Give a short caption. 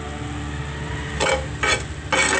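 Steel spoon clinking and scraping on a ceramic plate while spooning hot tadka onto steamed rice faras.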